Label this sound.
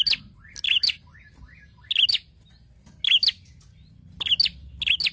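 tailorbird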